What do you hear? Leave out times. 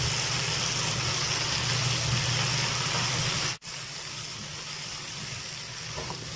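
Cauliflower florets and potato pieces sizzling in hot oil and masala in a frying pan as a spatula stirs them: a steady hiss over a low hum.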